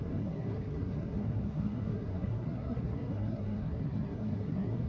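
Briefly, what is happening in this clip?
Cabin noise inside an Embraer E175 regional jet climbing after takeoff: the steady low rush of its General Electric CF34 turbofan engines and airflow, with a thin steady whine on top.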